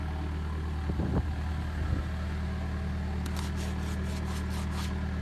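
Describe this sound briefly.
Diesel engine of a Tundra RT750 rig heater, a small Caterpillar C4, running at a steady idle while warming up.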